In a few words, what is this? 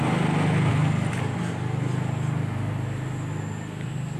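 engine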